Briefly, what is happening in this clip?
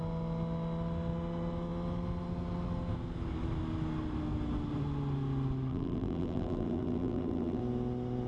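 Motorcycle engine running under way.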